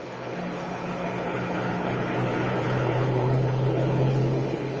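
Refuse collection truck's engine running as it drives past, growing louder as it approaches, loudest a little after the middle, then easing off near the end.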